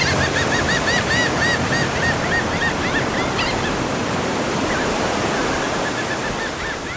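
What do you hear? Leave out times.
Surf washing steadily onto a beach.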